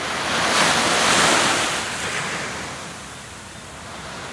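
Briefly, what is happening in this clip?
Sea waves breaking on a shore.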